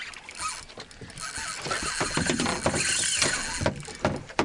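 Water slapping and lapping against a small center-console boat's hull as it drifts, with scattered knocks and clicks on board that grow busier about halfway through.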